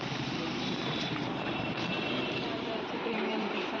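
Steady street background noise of road traffic, with faint voices and a single sharp click about two seconds in.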